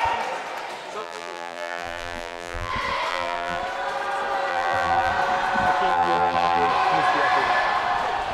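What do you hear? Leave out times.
A basketball bouncing several times on a hardwood gym floor as a player dribbles at the free-throw line, under the voices of the crowd and cheerleaders in the gym.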